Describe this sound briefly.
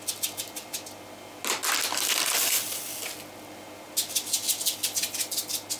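Semolina sprinkled by hand onto buttered baking paper: a rapid patter of fine grain ticks in two spells.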